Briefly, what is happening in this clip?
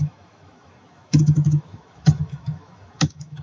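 Computer keyboard typing in about four short bursts of keystrokes.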